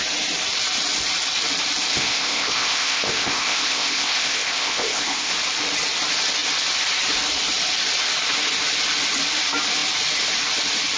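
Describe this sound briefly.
Shredded cabbage and potato frying in hot oil in a metal kadai: a steady sizzle, with a few faint knocks of a metal spatula as the vegetables are stirred.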